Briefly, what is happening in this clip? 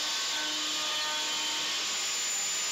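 Home-built CNC machine's spindle motor running loud and steady with a high whine as its bit drills holes into a wooden beam.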